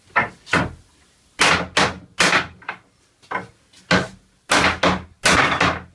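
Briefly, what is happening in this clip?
Pallet-wood slats and a wooden frame knocking and clattering as they are handled, shifted and set down on a workbench.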